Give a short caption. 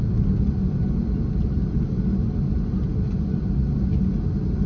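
Steady low rumble inside the cabin of an Airbus A330-300 taxiing before takeoff, its Pratt & Whitney PW4000 engines at low power.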